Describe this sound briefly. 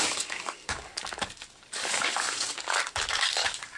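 Yellow padded mailer crinkling and tearing as it is pulled open by hand, with a sharp click and a heavier knock as a clear plastic tackle box is set down on the table.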